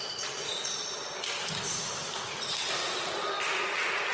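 Table tennis balls clicking off paddles and tables, several games at once, in a large reverberant gym hall.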